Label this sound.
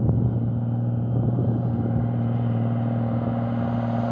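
truck engine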